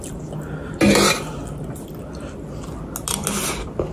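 A spoon knocking and scraping on a metal plate of rice, loudest about a second in and again more quietly near three seconds in, with chewing in between.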